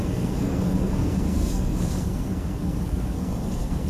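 Steady low rumble of a Hummer H2's V8 engine and tyres, heard from inside the cabin while driving.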